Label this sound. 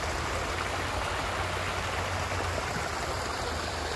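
rushing noise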